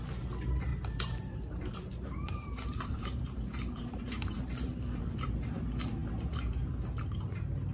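Close-up eating sounds: bare fingers pressing and gathering steamed rice on a plate, with many small sticky clicks and one sharp click about a second in.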